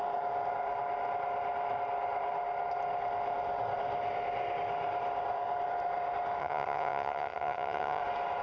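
Tinplate model train running steadily on its track, its small electric motor and wheels making a continuous whine with a strong steady tone, heard up close from on board the moving train.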